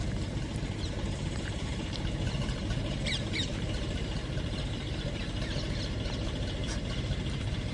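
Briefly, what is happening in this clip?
Outdoor ambience.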